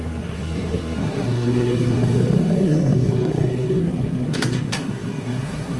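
A motor vehicle engine running, growing louder through the middle and then easing off. A few sharp metallic clinks of a spanner on the bike's bolts come near the start and twice a little after the middle.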